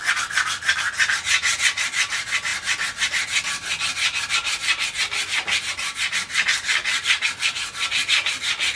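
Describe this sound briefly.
Wooden knife handle being sanded by hand, sandpaper rubbed rapidly back and forth along it in quick, even strokes.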